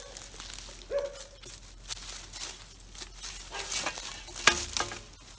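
Rustling and crackling of dry leaves, twigs and undergrowth as a metal detector's search coil is swept low through forest brush, with a sharper snap about four and a half seconds in.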